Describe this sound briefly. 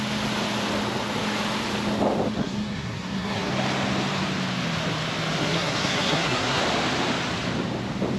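Surf washing onto the beach in repeated swells, with wind on the microphone. Under it a motorboat engine drones, its pitch rising and falling.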